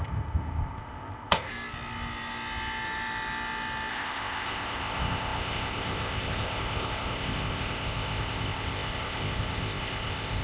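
1993 Carrier TECH 2000 1.5-ton heat pump outdoor unit starting up in heat mode. A sharp click about one and a half seconds in is followed by the hum of its Tecumseh AW reciprocating compressor coming on. About three seconds later the outdoor fan comes up to speed, and the unit settles into a steady running drone.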